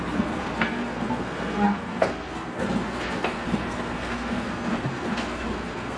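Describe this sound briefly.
Kitchen clatter: a metal spoon knocking and scraping in a rice cooker's inner pot and bowls, a scattered series of sharp clinks over a steady background noise.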